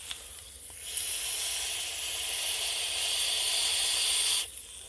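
Steady hiss of a draw through a rebuildable dripping atomizer with a single 28-gauge Ni200 temperature-control coil: air rushing through two open air holes while the coil vaporizes the e-liquid. It starts about a second in, runs about three and a half seconds and cuts off sharply; the vaper finds the draw way too airy.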